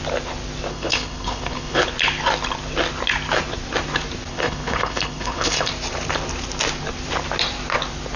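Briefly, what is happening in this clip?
Close-miked eating sounds: soft, irregular crackles and clicks of a piece of flatbread being torn apart by hand, mixed with chewing.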